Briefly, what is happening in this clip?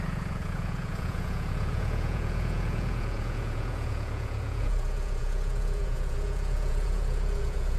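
Backhoe loader's diesel engine running loud and changing pitch as it revs up and eases off while the machine works.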